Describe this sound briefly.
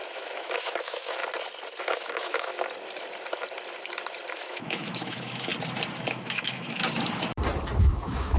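Steel axe head being buffed by hand with a pad.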